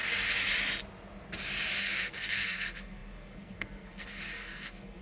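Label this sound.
hand rubbing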